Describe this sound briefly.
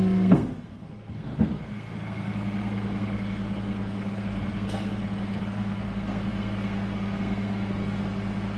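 A vehicle engine idling steadily.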